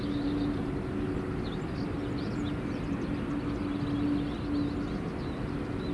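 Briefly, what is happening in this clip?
Distant airliner jet engines turning at low taxi power: a steady hum.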